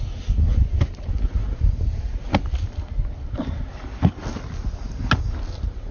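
A pickaxe striking hard, dry, stony earth while a pit is dug by hand. There are about five separate blows, roughly one every second or so, and the loudest comes about four seconds in.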